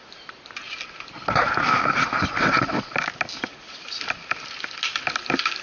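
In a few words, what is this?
mountain bike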